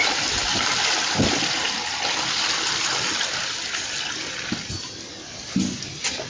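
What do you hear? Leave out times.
Catfish eggs trickling from a hand-stripped female into a plastic bowl of eggs.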